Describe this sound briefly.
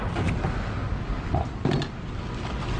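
A large knife slicing the skin off a whole pineapple in short scraping strokes.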